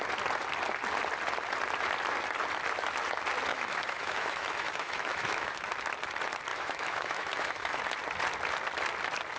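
Large crowd applauding: dense, steady clapping with no let-up.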